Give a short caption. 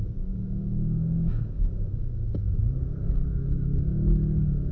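Onboard sound of a Subaru being driven hard on a wet track: the engine note climbs under acceleration and drops back at lifts and shifts, several times over, above a heavy low rumble.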